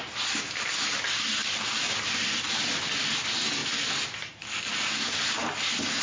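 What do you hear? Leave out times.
Hand wet sanding of a painted truck fender with 800-grit sandpaper wrapped around a wet Scotch-Brite pad: quick back-and-forth scrubbing strokes, stopping briefly a few times. The sanding cuts through the fresh top coat for a fake patina finish.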